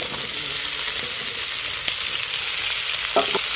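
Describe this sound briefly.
Drumstick pieces and potato slices sizzling in hot oil in a kadai, stirred with a metal spatula that clinks and scrapes against the pan now and then.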